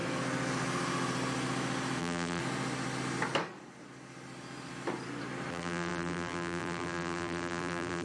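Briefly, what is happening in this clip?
A Caterpillar 330F hydraulic excavator's diesel engine running steadily under working load while the concrete pulverizer is worked, with a few sharp knocks and short dips in level along the way.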